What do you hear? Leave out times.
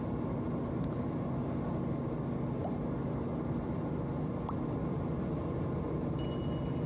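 Hitachi Sumitomo crane's diesel engine running under load while working a grab bucket for dredging, its pitch rising and falling as the operator works the hoist.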